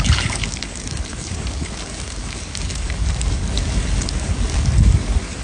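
Hush-puppy-battered fish pieces (whiting and trout) sizzling and crackling in shallow hot oil in a stainless steel frying pan as more pieces are laid in.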